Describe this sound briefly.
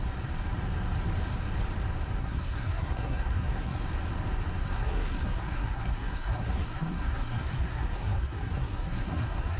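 Wind rushing over the microphone of a handlebar-mounted camera on a road bike descending fast: a loud, steady, buffeting rumble, with a faint steady hum from the bike's rolling above it.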